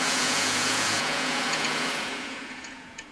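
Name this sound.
air tool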